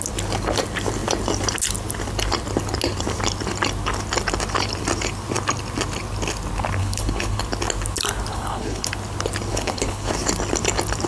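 A person chewing a mouthful of vinaigrette, the Russian beetroot salad, close to the microphone: irregular small crunches and mouth clicks throughout.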